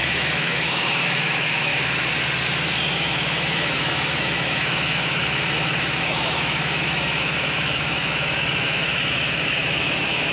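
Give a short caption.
Jodel D112's Continental A65 flat-four engine and propeller running steadily in cruise flight, heard from inside the cockpit.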